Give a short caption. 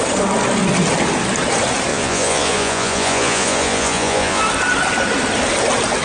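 Indoor swimming pool ambience: a steady wash of water noise, as from pool water lapping into the overflow gutters, echoing in the hall.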